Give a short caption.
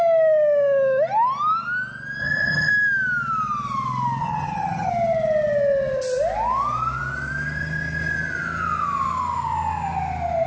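Fire engine responding with its siren wailing in five slow cycles. Each cycle rises quickly, holds briefly at the top.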